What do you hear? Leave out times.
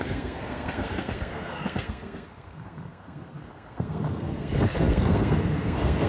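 Two electric trains passing close.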